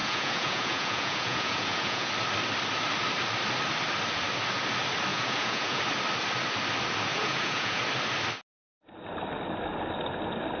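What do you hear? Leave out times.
Rushing water of a rocky stream spilling over small falls and cascades, a steady hiss.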